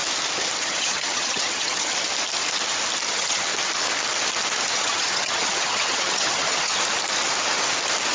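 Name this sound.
rain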